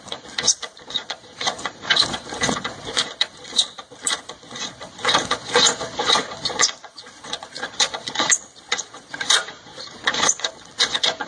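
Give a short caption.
Exhaust gas temperature sensor on a 2014 Chevrolet Cruze Diesel being unscrewed by hand from the exhaust.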